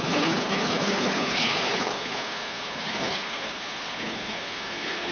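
Steady hiss of cabin and road noise inside a car, slowly fading.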